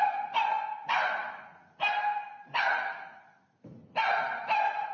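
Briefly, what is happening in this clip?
A small dog barking: about eight sharp barks in three short runs with brief pauses between them.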